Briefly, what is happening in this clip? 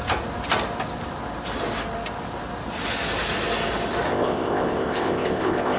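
Borewell drilling rig's engine running steadily.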